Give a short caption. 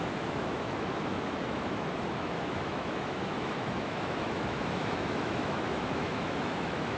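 Ocean surf breaking on a rocky shore, heard from high above as a steady, even wash in which no single wave stands out.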